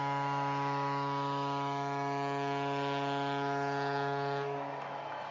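Ballpark home-run horn sounding one long, steady low blast of several notes together, signalling a home run. It fades out about five seconds in.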